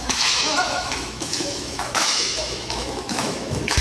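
Hockey sticks clacking against the puck and the plastic sport-court floor in a roller hockey game, sharp knocks every half second or so over a steady hiss of skates and the hall, with a heavier thump near the end. Players' shouts are mixed in.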